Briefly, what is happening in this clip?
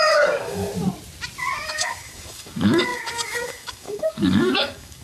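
A doe goat in labour lets out one long, loud bleat as she pushes out a kid still in its birth sac.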